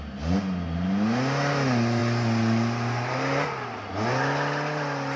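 Suzuki Jimny 4x4 engine revving hard under load as it climbs a steep, rutted mud slope. A couple of short throttle blips come first, then high revs held, a brief dip about three and a half seconds in, and high revs again.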